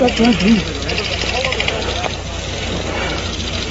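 Distant airsoft rifles firing on full auto, heard as several short bursts of rapid ticking.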